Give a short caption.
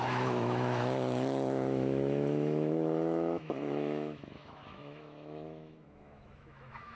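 Renault Clio rally car's engine pulling hard out of a hairpin.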